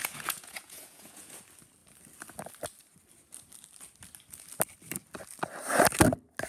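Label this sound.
plastic bag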